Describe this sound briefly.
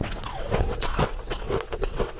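Shaved ice crunching between the teeth, close-miked.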